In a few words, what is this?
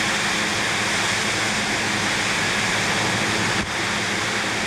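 wind and rain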